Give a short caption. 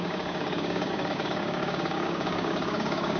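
Freshly rebuilt 2005 Kawasaki KX85 two-stroke single-cylinder engine idling steadily.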